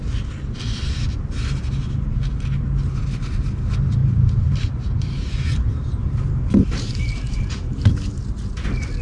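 Engine parts being handled on a workbench: faint light clicks and rubbing, then two sharp knocks about a second apart near the end as parts and a plastic bottle of assembly lube are set down on the bench. A low steady hum runs underneath.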